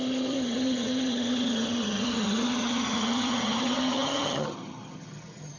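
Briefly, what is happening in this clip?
Diesel pickup truck engine held at full throttle under heavy load while pulling a weight sled, its pitch sagging and wavering as the sled bogs it down.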